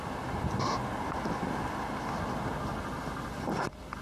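Handling noise from a handheld camera moving around a car interior: a steady low rumble with a few small clicks and rustles, then one sharp, louder knock just before the end.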